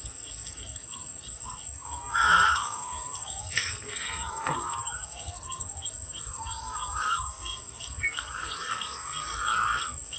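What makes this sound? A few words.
birds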